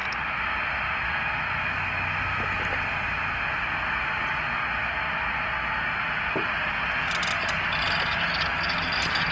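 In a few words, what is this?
television static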